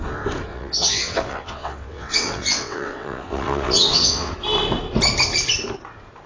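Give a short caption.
Cockatiels calling over and over in short, harsh chirps and screeches, with a couple of knocks as a wooden nest box is fitted against the wire mesh of their cage.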